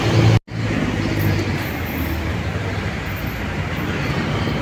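Street traffic in a small town: a vehicle engine rumbling close by at first, then a steady hum of traffic. The audio drops out completely for a split second about half a second in.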